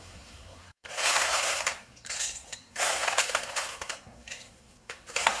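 A low steady rumble stops abruptly about a second in. Glassware and dishes then clink and rattle in several short bursts, with brief ringing notes.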